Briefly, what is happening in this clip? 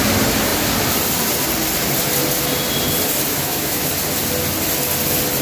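High-pressure car washer running: an electric motor driving the pump by belt, with a steady rushing hiss of water under pressure and a faint low hum.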